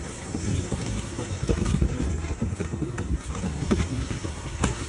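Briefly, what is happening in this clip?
Rail bike rolling along steel railroad track: a steady rumble from its wheels on the rails, with irregular clacks and rattles.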